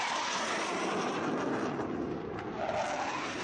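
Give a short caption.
Panavia Tornado jet flying low past, its twin RB199 turbofans making loud, steady jet noise.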